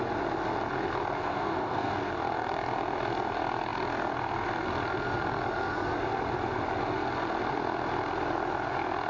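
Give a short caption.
MD 500-series light helicopter hovering close by, its turboshaft engine and main and tail rotors making a loud, steady drone that never lets up.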